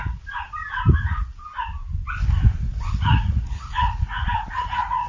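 Chickens clucking: a steady run of short, choppy calls, with low rumbling underneath.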